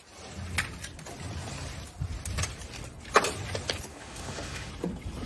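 A building shaking in an earthquake: a steady low rumble with a series of sharp cracks and knocks, the loudest about three seconds in. The knocks come as the concrete rooftop parapet cracks and debris breaks off.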